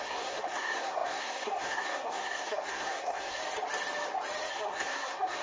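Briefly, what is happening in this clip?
UV flatbed printer with a roller attachment printing on cylindrical bottles.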